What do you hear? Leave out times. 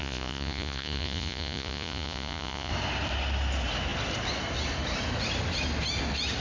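Street ambience: a low rumble of traffic and movement under a steady high hum.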